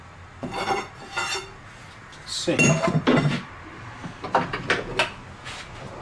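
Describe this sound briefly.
Metal clattering and clinking on a workbench: a few light clinks.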